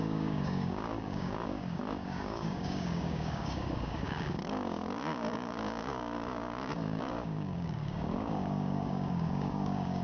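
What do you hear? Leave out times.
Motocross dirt bike engine ridden hard, heard from the rider's helmet: its pitch climbs and drops back again and again as the throttle is opened and closed through the track's sections.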